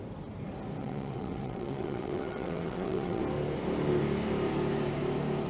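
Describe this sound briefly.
Street traffic.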